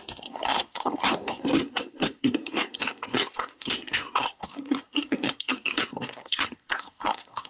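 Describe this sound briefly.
Close-miked eating of a chocolate-coloured dessert: bites and steady chewing full of crisp crackles.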